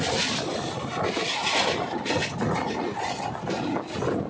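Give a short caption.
Train passing at a level crossing, a continuous rough rumble of wheels and wagons on the rails.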